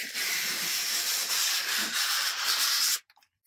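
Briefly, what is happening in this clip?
Clear protective plastic film being peeled off a 3D printer's glass door and panels: crinkling and tearing in irregular bursts.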